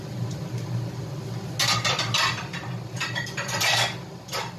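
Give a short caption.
Kitchen tap running into a sink while dishes and pans are washed, with scattered clinks and knocks of crockery and metal.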